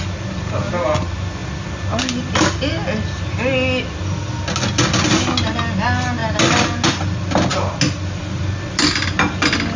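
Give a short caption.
Popcorn popping inside a lidded stainless saucepan.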